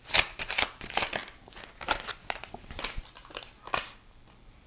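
Tarot cards being handled and laid down on a stone countertop: a run of short, irregular card slaps, flicks and rustles.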